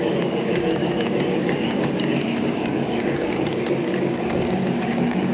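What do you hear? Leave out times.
Lionel O-gauge model train cars rolling past on three-rail track.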